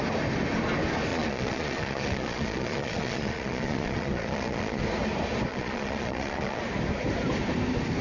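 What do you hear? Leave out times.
Passenger train running along the track, heard from an open coach doorway: a steady rumble of wheels on rails with scattered clicks as the wheels cross the rail joints.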